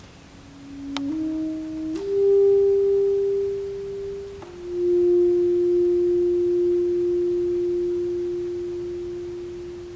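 Yamaha alto saxophone played very softly with an almost pure tone: three notes stepping upward, then a long held note a little lower that dies away to nothing. Faint clicks are heard at the note changes.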